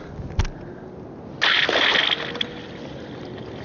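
A thrown stick hits thin pond ice with a sharp knock, then about a second later breaks through with a louder, short crunching burst: the ice is too thin to bear a person.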